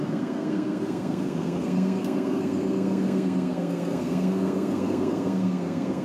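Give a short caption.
Interior drone of a 2009 Orion VII NG hybrid city bus, its drivetrain running steadily while the bus stands.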